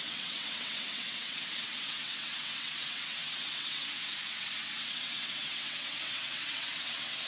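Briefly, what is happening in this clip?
High-pressure car wash wand spraying a water jet onto a pickup truck's body, rinsing off soap foam: a loud, steady hiss, with a faint low steady hum underneath.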